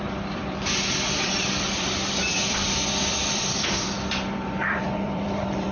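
LADOT DASH city bus running, heard from inside the cabin: a steady engine hum, with a hiss lasting about three seconds from about half a second in and a short click about three and a half seconds in.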